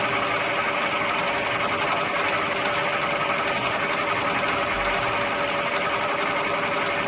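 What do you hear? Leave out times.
Milling machine spindle running steadily at speed with an edge finder in it, ready to touch off on the vise jaw.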